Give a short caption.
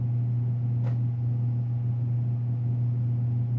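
A steady low hum of machinery runs throughout. Over it come a handful of short knocks as a chef's knife cuts the tops and bottoms off navel oranges and strikes the cutting board.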